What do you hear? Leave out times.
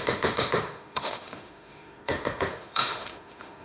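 Wire potato masher striking the bottom of a metal pot while mashing boiled potatoes.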